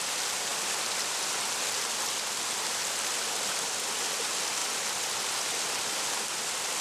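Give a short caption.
Water pouring steadily over a low weir and churning into the pool below it, a continuous rushing sound.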